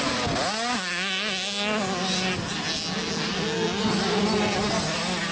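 Two-stroke 65cc motocross bike engines running: one revs up sharply about half a second in, its pitch wavering with the throttle, over the steady drone of other bikes on the track.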